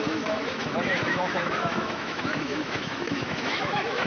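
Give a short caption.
Indistinct voices of young football players calling across a pitch, with scattered thuds of footballs being kicked and played.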